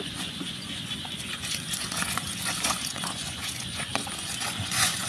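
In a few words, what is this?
aluminium foil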